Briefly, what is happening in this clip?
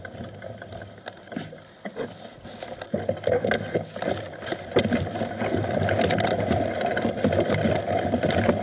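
A mountain bike riding fast down a rough forest dirt trail, heard from a camera mounted on the bike or rider: a steady rush of wind on the microphone with the bike rattling and knocking over bumps.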